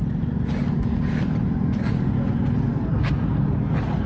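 Steady low hum of road traffic and vehicle engines, with footsteps on a concrete sidewalk at a walking pace, about one every two-thirds of a second.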